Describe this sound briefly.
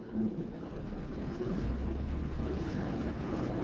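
MAN 12.240 single-deck bus with ZF automatic gearbox, heard from inside the rear of the passenger saloon while driving.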